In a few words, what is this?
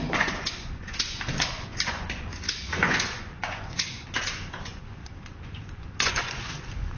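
wrapping paper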